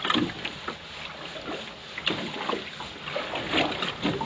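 Wind and water noise aboard a small open boat at sea, with irregular short knocks and rustles of handling.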